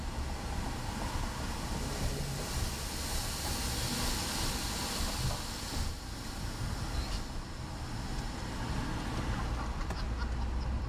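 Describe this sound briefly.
Road and engine noise heard from inside a car's cabin as it drives slowly through city traffic: a steady low rumble with a hiss.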